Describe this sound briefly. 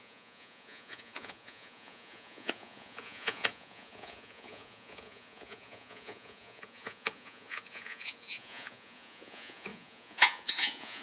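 Phillips screwdriver backing the screws out of a plastic lower steering column cover: scattered small clicks, scrapes and light metallic rattles.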